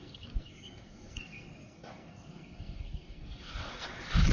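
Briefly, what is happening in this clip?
Small birds chirping faintly over a quiet outdoor background.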